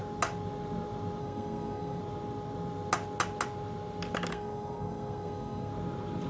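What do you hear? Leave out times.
Sharp metallic clicks of a screwdriver shaft tapping the rim of a small ladle of lead as the lead is stirred.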